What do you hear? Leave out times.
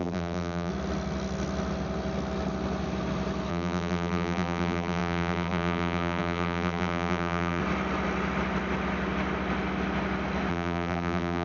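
Biogas-fuelled engine of a generator set running steadily at constant speed, a continuous even hum.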